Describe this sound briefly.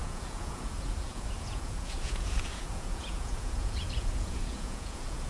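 Wind rumbling on the microphone with faint scattered clicks.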